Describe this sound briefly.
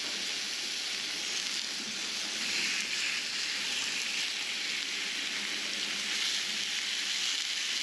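Fish fillets frying in a hot pan with onions and capers.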